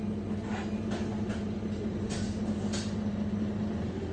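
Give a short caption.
Scania DC9-16-230 five-cylinder diesel engine of a Scania K230UB bus, heard from inside the cabin, running at a steady speed.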